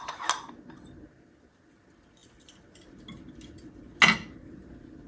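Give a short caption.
WDT needle tool stirring ground coffee in a metal espresso filter basket.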